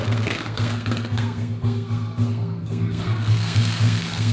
Hami St., Datong Dist., Taipei City - Firecrackers and fireworks
temple fair, Firecrackers and fireworks sound
Taipei City, Taiwan